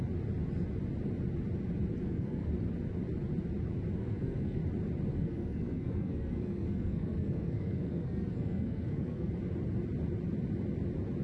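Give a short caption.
Steady in-flight cabin noise of a Boeing 787 heard from a window seat by the wing: a constant low rumble of engine and airflow that does not change.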